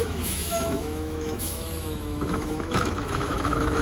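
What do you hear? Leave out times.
Automated side-loader garbage truck picking up a wheeled cart: the engine revs and the hydraulic arm whines as it grabs, lifts and tips the cart, with clanks and bangs as the cart is emptied and shaken and one loud bang as it is set back down.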